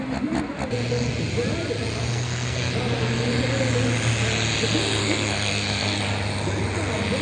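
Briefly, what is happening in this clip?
Pulling tractors' engines.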